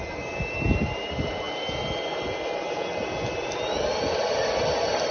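Airbot Supersonics Aura cordless stick vacuum running: a steady rush of air with a high motor whine that climbs a little in pitch about three and a half seconds in. A knock from handling the vacuum about half a second in.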